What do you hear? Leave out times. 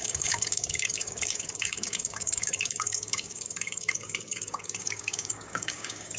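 A small homemade popsicle-stick water wheel spinning, its paddles slapping the water in a plastic tub in quick, irregular splashes and drips, over the hiss of falling water.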